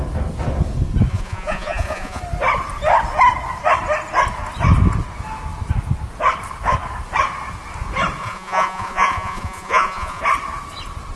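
A dog barking and yipping over and over, about two short barks a second, starting about a second in. A low rumbling noise comes near the start and again about halfway through.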